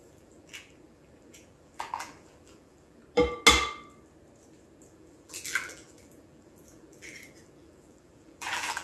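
Eggs being cracked one at a time against a glass stand-mixer bowl: a few scattered taps and clinks, the loudest about three and a half seconds in with a short glassy ring, and soft rustles of shell between.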